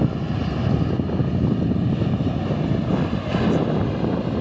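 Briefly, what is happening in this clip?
Airbus A319 jet engines during landing and rollout.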